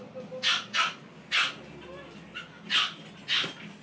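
A dog barking, five short sharp barks at uneven intervals.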